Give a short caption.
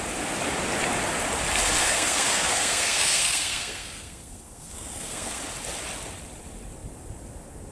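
Small waves breaking and washing up a sandy shore.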